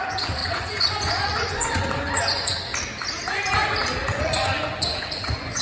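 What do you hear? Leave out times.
Basketball being dribbled on a hardwood gym floor during a game, the bounces and indistinct player and spectator voices echoing in the gym.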